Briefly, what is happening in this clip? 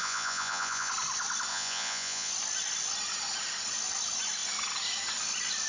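Outdoor ambience of birds calling and chirping over a chorus of insects, whose high note pulses at even intervals.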